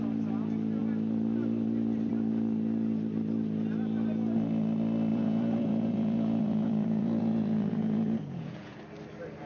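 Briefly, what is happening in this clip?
Škoda Octavia WRC rally car's turbocharged four-cylinder engine idling steadily, with a low even hum.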